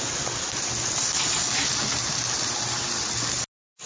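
Steady sizzling hiss of meat cooking on a grill, with a few faint crackles. It cuts off abruptly near the end.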